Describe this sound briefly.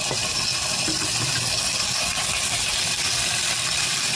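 Pork shoulder pieces sizzling as they fry in a hot pan, stirred with a spatula.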